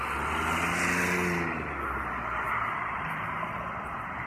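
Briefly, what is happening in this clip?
Road traffic noise.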